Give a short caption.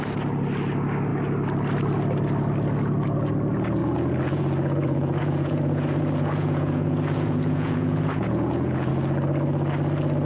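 Boat engine running steadily under way as a seine net pays out over the stern.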